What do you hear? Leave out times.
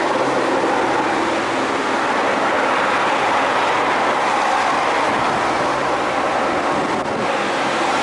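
Race convoy cars and vans passing close by on a wet road, a steady hiss of tyres with engines running.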